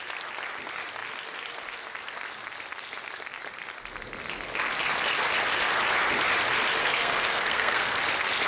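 Audience applauding, growing markedly louder about four and a half seconds in.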